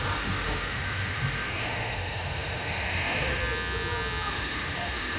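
Cordless electric hair clipper buzzing steadily as it cuts short hair on the side of the head, blending a fade.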